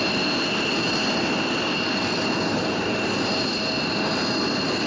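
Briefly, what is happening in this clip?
F-16 fighter jets taxiing, their jet engines giving a steady roar with two high, even whines on top.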